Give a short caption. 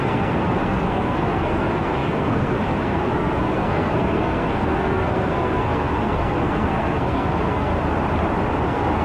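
Steady rushing outdoor noise with a faint even hum.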